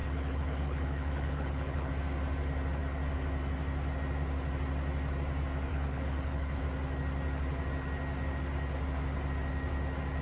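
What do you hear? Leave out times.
Scania N94UD Omnidekka double-decker bus's turbocharged diesel engine running steadily under way, heard from inside the passenger saloon.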